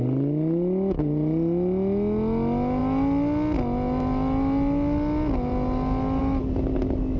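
Motor-scooter engine sound revving up through the gears: the pitch climbs, drops sharply at each of three gear changes, then holds level before cutting off suddenly near the end.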